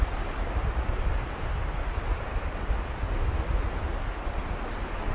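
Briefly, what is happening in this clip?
Sea waves washing steadily on a beach, with wind rumbling on the microphone.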